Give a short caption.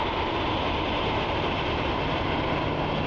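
Boeing 737-800's twin CFM56-7B turbofans at taxi power as the jet rolls past: a steady jet whine over a low rumble.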